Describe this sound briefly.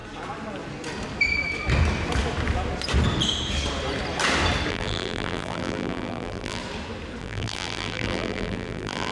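Badminton rallies: rackets sharply hitting a shuttlecock, with short high squeaks of court shoes on a wooden sports-hall floor, all echoing in a large hall. Indistinct voices sound in the background.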